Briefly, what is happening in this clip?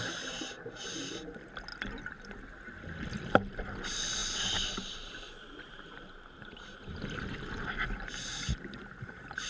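Scuba diver breathing through a regulator underwater.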